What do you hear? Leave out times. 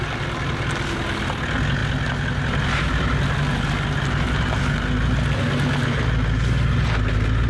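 Toyota LandCruiser Troopcarrier's engine running at a slow crawl as it drives over rock and dirt on a four-wheel-drive track, with occasional knocks from the vehicle working over the bumps.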